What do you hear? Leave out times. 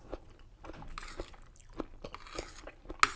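Close-miked chewing and crunching of a mouthful of catfish curry with pickled bamboo shoots, with many small wet clicks of the mouth and a few brief louder crunches.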